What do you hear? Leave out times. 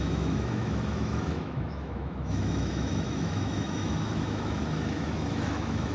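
Steady city background noise: traffic running with a low mechanical hum underneath.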